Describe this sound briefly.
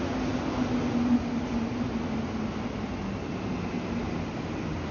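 Rubber-tyred Montreal Metro trains in an underground station: a train's whine falls slowly in pitch over a steady rumble as it slows into the platform.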